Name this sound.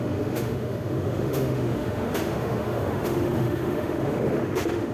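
pliers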